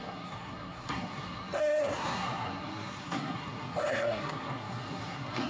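Vertical form-fill-seal packing machine running a test cycle on PVA water-soluble film. Its steady mechanical running is broken twice, a little over two seconds apart, by a short loud buzzing tone, with a click between each one, as it forms and seals bags.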